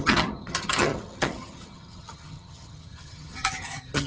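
Cab door of a 1952 Chevrolet one-ton truck being opened by its push-button handle: a few sharp metal clicks and clunks from the latch and door in the first second and a half, and more door handling near the end.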